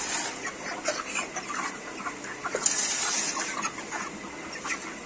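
Broiler chickens clucking around a man who scrapes and heaps dry rice-husk poultry litter with a spade, the blade giving short scratchy scrapes and rustles.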